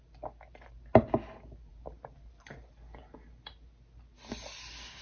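A person gulping and swallowing milk from a cup. Small wet clicks of the mouth and throat come through, with a louder gulp about a second in, then a short rush of noise near the end.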